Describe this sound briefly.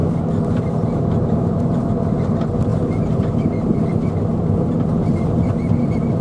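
Tractor engine running steadily under way, heard from inside the cab.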